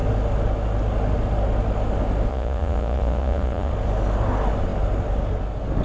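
BMW R1250GS motorcycle's boxer-twin engine running at steady road speed, a constant low drone under steady wind rush.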